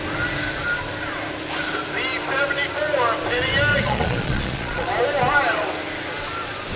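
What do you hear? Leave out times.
Low rumbles of demolition derby car engines rising and falling a few times, under faint, indistinct voices.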